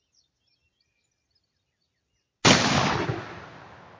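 A single shot from an H&R Topper 10-gauge single-shot shotgun with a 3½-inch chamber and full choke, about two and a half seconds in, its report rolling away and fading over the next couple of seconds.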